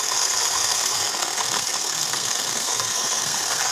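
Small 12-volt battery mini chainsaw with a 6-inch bar running steadily while its chain cuts through a dry branch about 3 inches thick.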